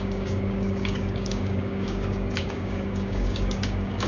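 Small scattered clicks and squishy handling noises of people eating fried chicken, over a steady low hum.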